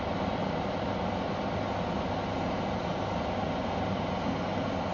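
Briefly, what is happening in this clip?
Hobby spray booth's extractor fan running with a steady, even rushing hum.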